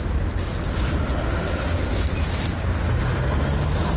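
Wind buffeting the microphone: a low, uneven rumble that swells a little toward the end.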